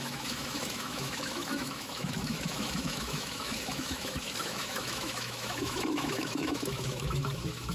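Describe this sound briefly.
1986 American Standard Cadet toilet flushing.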